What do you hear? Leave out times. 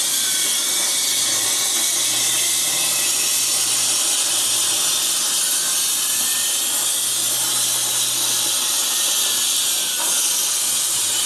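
Plasma torch of a Baileigh PT-22 CNC plasma table cutting steel plate: a loud, steady hiss of the arc and cutting air.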